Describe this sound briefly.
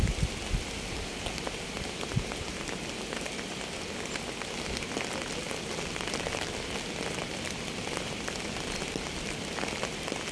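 Rain falling steadily on a surface, with scattered louder single drops.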